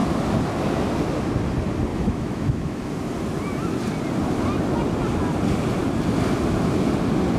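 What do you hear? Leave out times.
Heavy ocean surf breaking and washing up a sand beach in a steady, dense rush, with wind buffeting the microphone.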